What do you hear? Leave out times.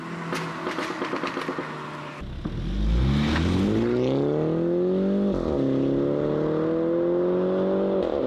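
Mini John Cooper Works F56's 2.0-litre turbocharged four-cylinder with the valved PRO exhaust, accelerating hard through the gears: the revs climb and drop with each shift. Sharp exhaust crackles and pops come on lifting off between pulls.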